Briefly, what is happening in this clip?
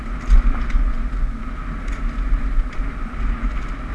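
Downhill mountain bike running fast down a dirt and rock trail: wind buffeting the microphone, tyre noise on the dirt, and frequent knocks and rattles from the bike over rough ground.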